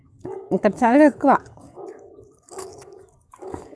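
A dog's short, high, wavering cries, a cluster of them about half a second to one and a half seconds in, followed by softer scattered noises.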